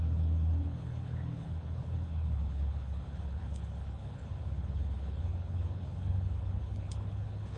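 Low, steady engine rumble of a running vehicle, wavering slightly in pitch, with a few light clicks from small parts being handled.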